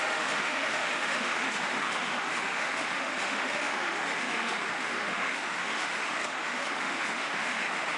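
Sustained applause from a large assembly of parliament members: many hands clapping steadily at an even level, greeting the announced vote result.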